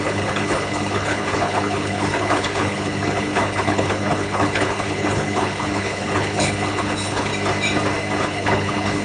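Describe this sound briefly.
Hoover front-loading washing machine in the main wash of a cotton 40 °C programme, with extra water from Aqua Plus: the drum motor hums steadily as the drum turns the wet laundry. Many small ticks and knocks run through it.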